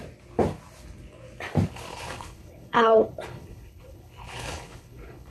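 A few light knocks and rustles of things being handled in a small room, with a short voiced sound from a person about two and a half seconds in, the loudest thing here.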